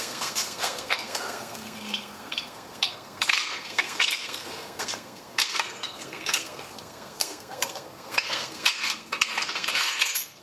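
Hand-operated compact bender and a 3/8-inch hot-rolled steel rod clanking and clinking as the rod is bent around the die and handled. Irregular sharp metal knocks, with quicker clusters around the middle and near the end.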